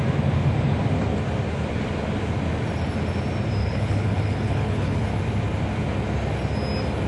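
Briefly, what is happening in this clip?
Inside a 2012 NABI 40-SFW transit bus under way, its Cummins ISL9 diesel engine running.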